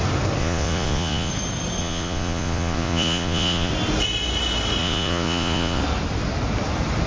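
Dense, steady city traffic noise with large diesel buses passing close by, their engines running with a low rumble.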